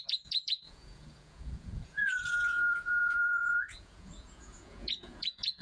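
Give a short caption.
Ciblek (bar-winged prinia) singing.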